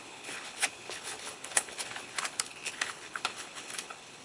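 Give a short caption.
Hands handling a plastic scale-model dashboard and its wiring: scattered small clicks, taps and rustles.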